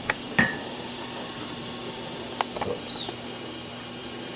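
A few light clinks and taps of glass and utensils, one in the first second ringing briefly like struck glassware, then a small cluster about three seconds in, over a faint low steady hum.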